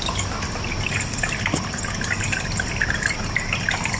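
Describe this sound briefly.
Water trickling and dripping in an electric pet drinking fountain, a steady patter of small drips.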